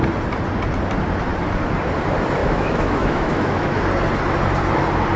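Steady road traffic noise from cars on a coast road, an even rushing hum.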